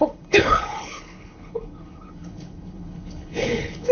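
A person laughing breathlessly and wheezing, with a loud outburst about half a second in and short, quick laughs near the end.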